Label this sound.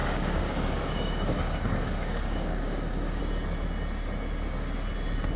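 excavator engine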